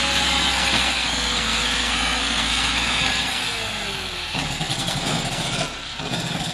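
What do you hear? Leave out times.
Massey Ferguson 385 tractor's diesel engine running hard at steady high revs under heavy load, hauling a fully loaded trolley uphill.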